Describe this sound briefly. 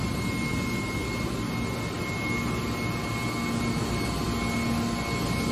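Hydraulic scrap metal baler's power unit running.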